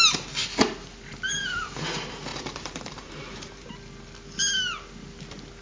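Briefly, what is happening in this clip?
Three-week-old kittens mewing: thin, high-pitched cries that rise and fall.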